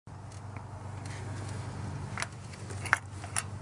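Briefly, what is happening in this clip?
Scattered metal clicks and clinks of a swivel spark-plug socket and wrench as a new spark plug is seated in the socket and tightened into the cylinder head. A steady low hum runs underneath and breaks off abruptly at several points.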